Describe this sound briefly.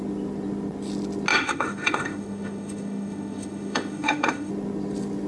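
Metal fork clinking against a plate.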